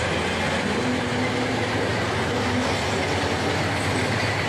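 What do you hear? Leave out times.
Heavy military vehicles, including tanks, driving past with engines running and a continuous clattering, squealing noise of tracks and running gear.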